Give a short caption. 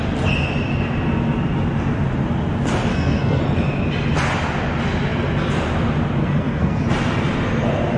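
Ball hockey play over a steady rumble.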